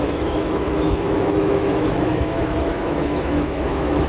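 Passenger elevator car travelling between floors with its doors closed: a steady low hum of the ride, with a faint thin whine in the middle.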